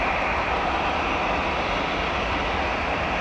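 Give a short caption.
Jet airliner's engines running loud and steady.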